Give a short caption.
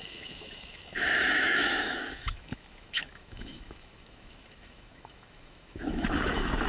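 Scuba diver breathing through a regulator underwater, heard as a slow cycle: a short hissing inhale through the demand valve.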